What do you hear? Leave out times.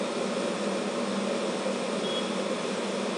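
Steady background hiss with a faint low hum, even and unchanging, with no distinct sounds standing out.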